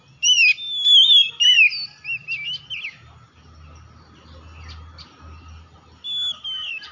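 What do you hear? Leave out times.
Oriental magpie-robin singing: rapid, varied whistled phrases that rise and fall.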